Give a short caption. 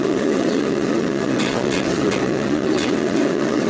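Steady low electrical hum, with faint scattered clicks and snips of thread as a machine-sewn seam is unpicked from cotton fabric.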